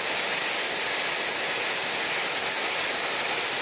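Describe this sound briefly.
Steady rushing hiss of the air jet that keeps the marbles floating.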